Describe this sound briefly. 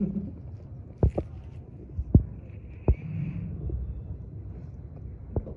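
A handful of sharp, isolated clicks or taps.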